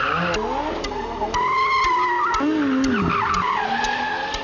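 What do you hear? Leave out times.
Quick succession of performance cars powersliding: engines revving up and down and tyres squealing as they break traction.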